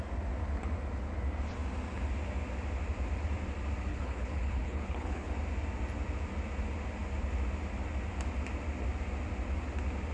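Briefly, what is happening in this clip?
A pot of sinigang broth boiling on a gas burner: a steady low rumble and hiss, with a few light clicks of a metal ladle against the pot.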